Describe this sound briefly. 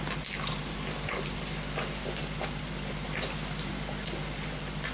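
Close-miked sounds of eating rice and curry by hand: fingers squishing and mixing rice with curry on the plate, and chewing with irregular wet clicks and smacks. A faint steady low hum sits underneath.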